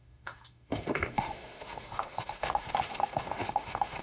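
A stick stirring thin Rockite cement slurry in a plastic cup: quick, irregular clicks and taps of the stick against the cup, starting about a second in.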